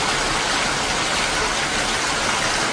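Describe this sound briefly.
Heavy rain falling steadily.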